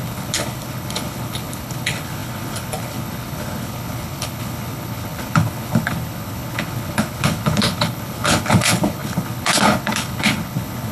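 Sharp plastic clicks and knocks from the plastic case of a Sony VAIO SVE151 laptop being handled and pressed together during reassembly. A few scattered clicks at first, then a quick run of louder clicks and knocks in the second half, the loudest about nine and a half seconds in.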